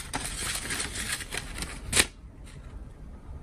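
A folded paper receipt and its card envelope being handled and unfolded: crisp paper rustling and crinkling, with a sharper crackle just before two seconds in, after which it goes much quieter.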